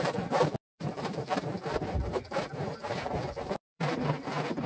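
Hand plane shaving wood in quick, sped-up scraping strokes, broken by two brief silent cuts, about a second in and near the end.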